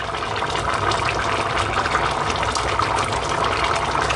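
Rice bubbling at a boil in meat stock in a steel pot, the liquid nearly boiled down into the rice. A few light clicks and splashes as sliced carrots and green bell pepper are tipped in from a dish.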